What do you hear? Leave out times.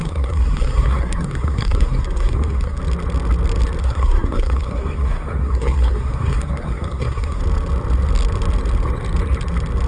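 Dog scooter rolling fast over a gravel road, a loud steady rumble of its tyres and frame carried through the handlebar-mounted camera.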